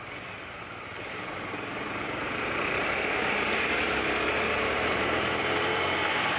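Honda CB300R single-cylinder motorcycle riding in traffic, with engine and wind rush on the microphone swelling as it picks up speed, loudest in the middle, then easing off near the end.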